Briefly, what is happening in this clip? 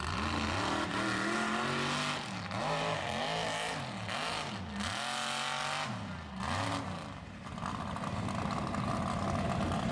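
Mega truck's engine revving hard, the pitch swinging up and down with repeated throttle blips.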